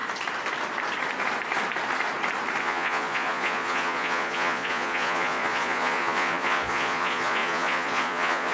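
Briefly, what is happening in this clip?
Audience applauding.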